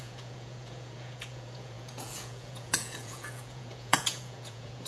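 Metal spoon clinking and scraping against a stainless steel bowl: a few sharp clinks, the loudest about four seconds in, over a steady low hum.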